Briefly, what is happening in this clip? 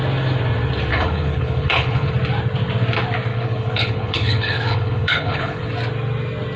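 Metal spatula stirring a thick spice paste in a wok, scraping the pan and knocking against its sides in sharp, irregular clinks, over a steady low hum.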